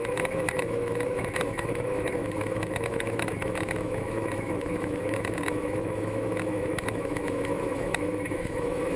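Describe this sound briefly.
Honda Pioneer 1000 side-by-side's parallel-twin engine running steadily while driving over a rocky dirt trail, its pitch drifting gently up and down with small throttle changes. Scattered light knocks and rattles come from the ride over rough ground.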